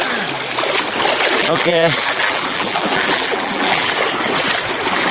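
Floodwater sloshing and splashing steadily around a person wading armpit-deep through it.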